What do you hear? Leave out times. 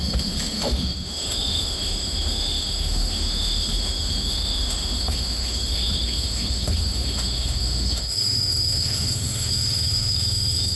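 Insects trilling in steady high-pitched tones, with bursts of rapid pulsed chirping, over a low background hum. A few faint taps and knocks are scattered through it.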